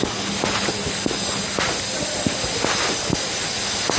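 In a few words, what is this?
footsteps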